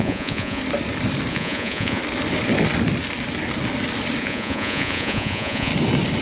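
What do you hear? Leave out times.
Mountain bike rolling over a rough dirt trail, with steady tyre noise and many quick rattles and clicks from the bike over bumps. Wind rushes on the microphone throughout.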